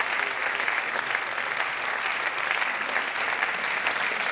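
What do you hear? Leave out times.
Audience applauding steadily.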